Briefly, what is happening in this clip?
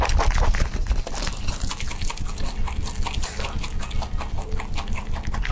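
A rabbit chewing fresh grass blades close to the microphone.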